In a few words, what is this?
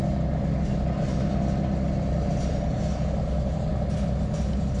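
ferry engine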